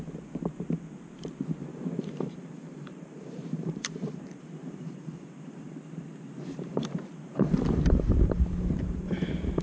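Scattered light clicks and knocks of fishing gear being handled in a plastic kayak as the rubber landing net is set into its bow holder. About three quarters of the way through, a low rumble of wind or handling on the camera's microphone comes in and runs on to the end.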